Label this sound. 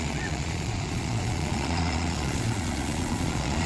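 lorry engine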